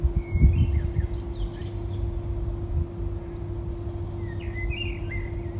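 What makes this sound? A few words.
songbird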